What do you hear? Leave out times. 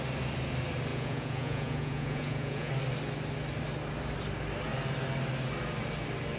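Engine-powered grass trimmers and a ride-on lawn mower running together, a steady engine sound with a higher tone that wavers a little.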